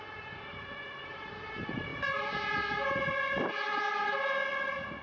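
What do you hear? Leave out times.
Fire engine's two-tone siren.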